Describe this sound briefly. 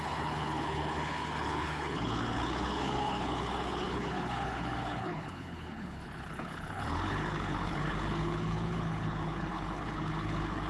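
Kubota M6040SU tractor's diesel engine running under load as it works through deep mud, its note shifting several times.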